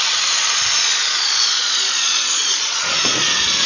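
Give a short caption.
Angle grinder with an abrasive disc grinding the rusty steel blade of a hand grass-cutting knife: a steady high whine with scraping as the disc works the metal.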